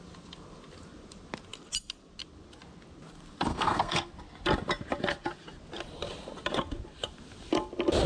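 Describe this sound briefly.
Aluminium poles of a folding camping chair clicking and clattering as the frame is unfolded and fitted together, in scattered sharp knocks.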